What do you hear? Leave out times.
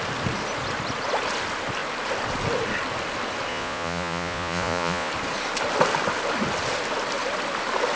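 Shallow creek running over rocks, a steady rush of water.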